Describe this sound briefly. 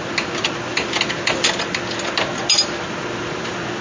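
Sharp, irregular metal clicks and clinks from a mechanic's hands and tools working in a car's engine bay.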